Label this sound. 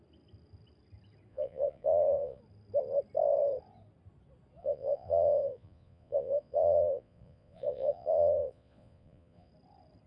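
dove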